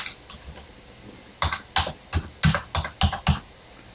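Computer keyboard typing: a quick run of about ten keystrokes starting about one and a half seconds in.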